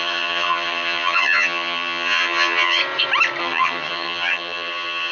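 In-cabin dashcam sound of a car driving, played back at three times normal speed: a steady sped-up engine and road hum whose pitch rises about two seconds in, with frequent short, high chirps and squeaks over it.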